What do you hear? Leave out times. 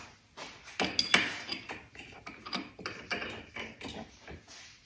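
Small steel hardware clinking and clicking as a washer, lock washer and nut are fitted by hand onto the bolt of a whip quick-disconnect mount. The clinks come in scattered light ticks.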